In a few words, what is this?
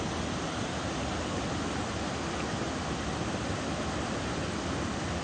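rapids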